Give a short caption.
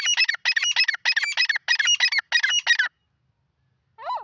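Grey francolin calling.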